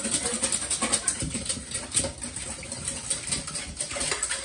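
A wire whisk beating a thin oil-and-vinegar citrus dressing in a metal mixing bowl: quick, irregular clattering and scraping strokes of wire against the bowl. The strokes stop near the end.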